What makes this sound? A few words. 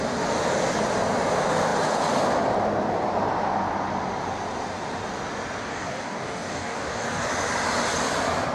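train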